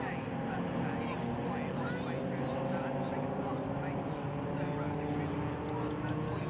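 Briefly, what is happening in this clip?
A pack of BMW saloon race cars running close together on the opening lap, many engines at once giving a dense mix of overlapping engine notes at different pitches.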